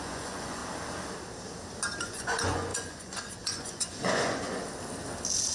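Kitchen clatter: a quick run of clinks and knocks of dishes and utensils about halfway through, over a steady background hiss, followed by a couple of short scraping or rustling bursts.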